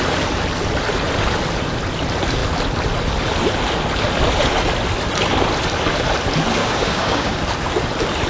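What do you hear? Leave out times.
Lake ambience: wind with moving, lapping water, a faint steady wash with small irregular splashes.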